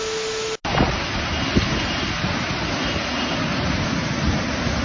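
A short burst of TV static with a steady beep tone, cutting off under a second in, then the steady rushing noise of a flash-flood torrent of muddy water pouring down a street, with wind buffeting the microphone.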